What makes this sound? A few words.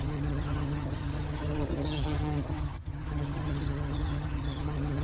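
bees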